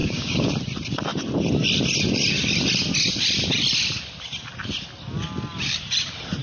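A large flock of jilgueros, small finches, calling as they fly: many short high chirps overlapping, with one lower call about five and a half seconds in. A louder low rumble of wind on the microphone runs beneath.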